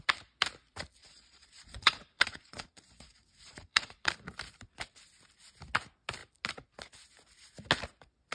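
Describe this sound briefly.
A deck of tarot cards being shuffled by hand: a steady run of irregular light clicks and flicks of card edges, a few of them louder snaps.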